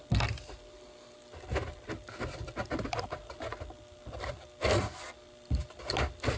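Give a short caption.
Irregular knocks, thunks and scrapes from a hollow plastic goose decoy shell and the wooden board inside it being handled while small screws are set through the shell's sides with a cordless drill.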